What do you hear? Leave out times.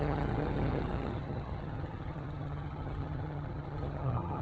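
TVS Apache RR310 motorcycle's single-cylinder engine running while the bike is ridden slowly through a street, a steady rumble with road noise.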